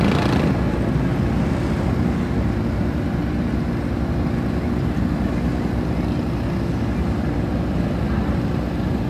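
Engines of a pack of junior sprint race cars running at low speed around a dirt oval, a steady blended drone of several motors. A short rush of noise comes at the very start.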